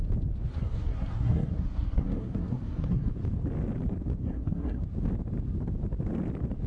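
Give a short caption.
Loud wind buffeting the microphone.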